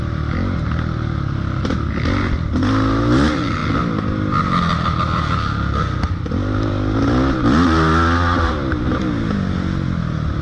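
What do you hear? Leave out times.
Off-road dirt bike engine under load on a rough trail, its revs rising and falling again and again as the throttle opens and closes, with frequent knocks and clatter from the bike.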